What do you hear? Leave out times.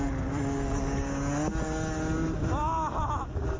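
Derbi Senda 50cc two-stroke single, running an Enox expansion-chamber exhaust and unrestricted CDI, held at high revs under full throttle in fifth gear for a no-clutch wheelie.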